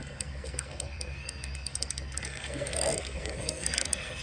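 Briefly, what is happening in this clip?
Small spinning reel being cranked to reel in a hooked horse mackerel: irregular light clicks and whirring from the reel and handle, over a steady low hum.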